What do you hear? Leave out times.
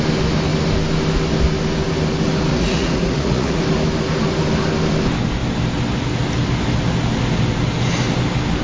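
Steady machine hum with a constant rushing noise from bakery equipment.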